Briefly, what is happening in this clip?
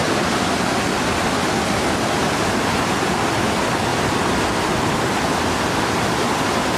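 Floodwater of a swollen river rushing in a loud, steady wash of noise.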